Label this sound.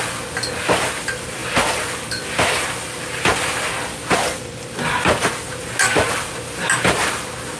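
battle rope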